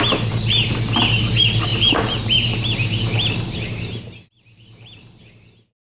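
Day-old waterfowl chicks peeping in a cardboard chick box, a steady run of short rising-and-falling peeps, with sharp cardboard knocks as the box lid is folded shut and a steady low hum beneath. The sound cuts off sharply about three-quarters of the way through, with a brief fainter tail of peeps before silence.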